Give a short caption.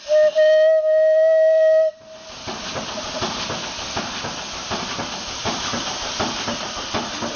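Ruston Proctor portable steam engine hissing steam, with its steam whistle blown.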